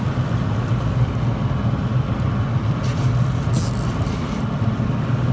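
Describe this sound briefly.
Boat engine running steadily at trolling speed, a low even drone.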